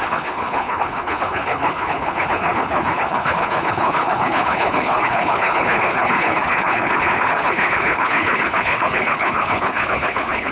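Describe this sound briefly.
H0-scale (1:87) model steam locomotive and passenger coaches rolling along the layout's track, a steady running noise with a fast even clatter.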